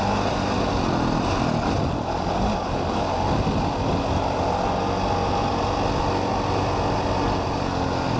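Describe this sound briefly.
Dirt bike engine running under way over rough ground, heard from on the bike.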